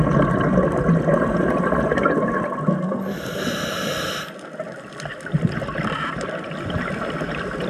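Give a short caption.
Scuba regulator breathing underwater.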